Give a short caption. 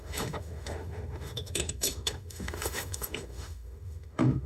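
Hands working in a car's engine bay: scattered clicks, scrapes and light knocks as hoses, plastic fittings and parts are handled.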